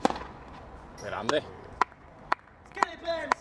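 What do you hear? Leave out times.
Tennis rally on a clay court: sharp pops of the ball struck by rackets, with voices calling out again and again.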